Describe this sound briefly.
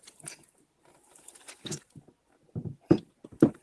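Irregular hollow plastic knocks and bumps from a toddler's ride-on push car as a small child climbs into it.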